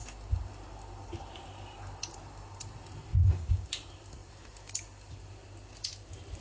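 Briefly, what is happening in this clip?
Puff puff dough balls deep-frying in hot oil: scattered sharp pops and crackles at irregular intervals, with a few dull knocks now and then.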